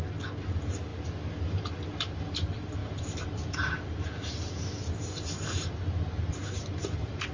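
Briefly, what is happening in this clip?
A whole roast chicken being torn apart by hand and eaten: skin and meat pulling apart, bites and chewing. These come as a run of short, irregular crackles and smacks over a steady low hum.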